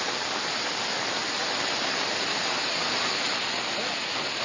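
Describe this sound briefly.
Heavy rain pouring down onto a flooded street: a loud, steady hiss of rain hitting standing water.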